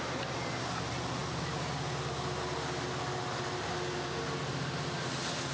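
Amtrak F59PHI diesel locomotive passing close by under power as it pushes a departing bilevel passenger train, a steady low engine drone over the rumble of the rolling cars.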